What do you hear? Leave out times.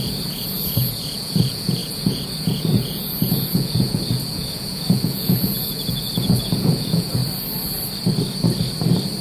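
Fireworks bursting about 3 km away, heard as a dense, irregular run of dull rumbling thuds; these are the loudest sound. Over them, night insects trill and chirp without pause.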